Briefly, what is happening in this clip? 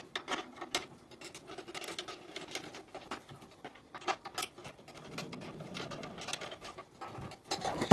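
Scattered clicks, scrapes and rattles of a screwdriver, a cooling fan and its wiring being worked on an ASIC miner's metal case during a fan swap.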